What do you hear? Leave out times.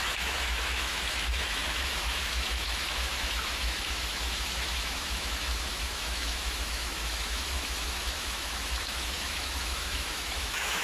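Running water at a canal lock, a steady rushing with a low rumble underneath.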